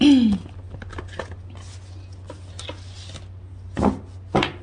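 A deck of oracle cards being shuffled and handled, with light rustling and clicks of the cards. It opens with a short voiced murmur falling in pitch, and ends with three sharp knocks of the cards against the table.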